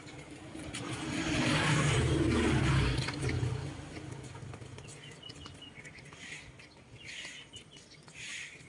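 A motor vehicle passes close by, its engine and tyre noise swelling and fading over about two seconds. Later, a duckling gives a few faint, high peeps.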